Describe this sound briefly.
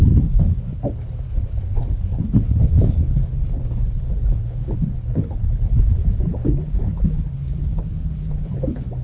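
Wind buffeting the microphone and water slapping against a small boat's hull in uneven surges, over a low steady hum.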